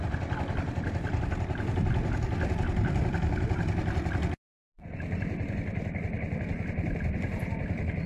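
Steady whirring of a drone's motors and propellers in flight, with the sound cutting out completely for about half a second near the middle.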